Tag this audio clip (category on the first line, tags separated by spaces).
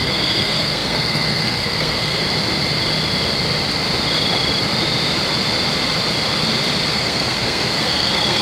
Soundscapes > Nature
birds crickets field-recording nature rain thunder wind